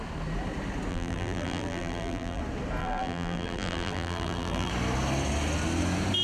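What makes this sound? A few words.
van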